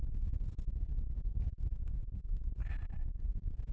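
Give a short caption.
Strong wind buffeting the microphone: a loud, steady low rumble with no letup.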